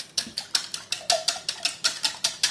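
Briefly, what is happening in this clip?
Scattered knocks and taps of handling a plastic mixing bowl as cream and eggs go into it.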